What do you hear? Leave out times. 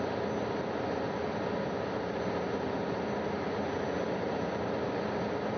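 Ship's engine-room machinery running: a loud, steady drone with a few steady tones in it.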